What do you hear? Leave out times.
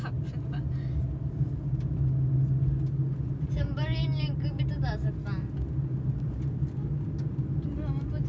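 Steady engine and road noise inside a moving car's cabin, with voices in the car now and then.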